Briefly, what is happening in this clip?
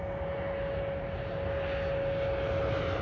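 Business jet on final approach, its turbofan engines giving a steady whine over a rumble that grows louder as it comes nearer.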